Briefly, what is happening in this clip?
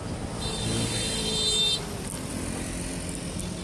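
Road traffic going by, cars and motorcycles passing.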